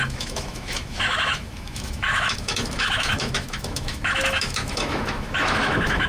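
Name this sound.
parakeet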